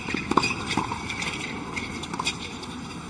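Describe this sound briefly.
Tennis rally.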